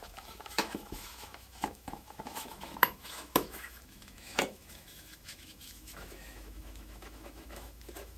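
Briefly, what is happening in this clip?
Hands handling a leather sheath: leather rubbing and scratching.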